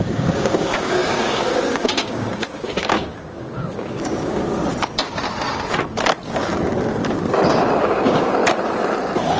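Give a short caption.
Skateboard wheels rolling on concrete and asphalt, broken by repeated sharp clacks of the board popping and landing, with scraping as the board slides along a box and a rail.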